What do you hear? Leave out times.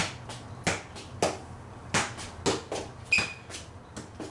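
Soccer ball juggled with the feet.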